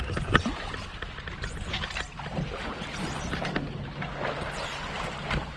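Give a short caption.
Water splashing and slapping against the hull of an O'Day 25 sailboat moving under sail with the motor off, with wind buffeting the microphone. A faint steady low hum runs underneath.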